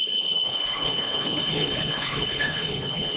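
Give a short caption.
Passenger train passing close by: a steady, high-pitched squeal of steel wheels on the rails over the rumble of the carriages.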